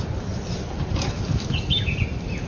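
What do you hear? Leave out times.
A few sharp metal clicks of tongs against a wire grill basket on a gas barbecue grill, over a steady low rush.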